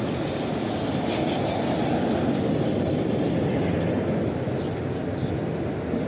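Tatra T3SU tram rolling up to the stop and drawing to a halt, a steady rumble of steel wheels on the rails. Near the end there is a brief louder sound with a short higher tone.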